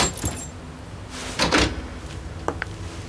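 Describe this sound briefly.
Keys jangling, with a few sharp knocks and thumps.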